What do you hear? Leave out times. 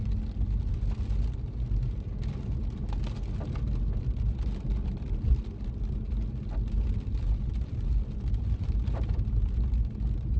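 Car cabin noise while driving in rain: a steady low rumble of the moving car with scattered raindrops tapping on the glass and roof.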